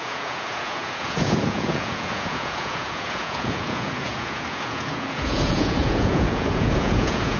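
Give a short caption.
Heavy rain falling in a steady downpour.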